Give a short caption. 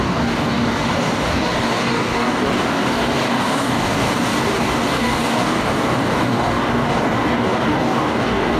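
A 700 series Shinkansen (Hikari Rail Star set) pulls out and accelerates past, its electric traction motors giving a whine that slowly rises in pitch over the steady rush and rumble of wheels and air.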